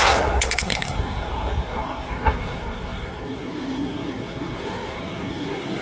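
A sudden loud bang, then a rapid burst of sharp cracks with a high ringing tone. After that, faint ambience with a low steady hum.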